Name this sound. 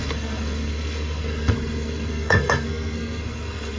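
pan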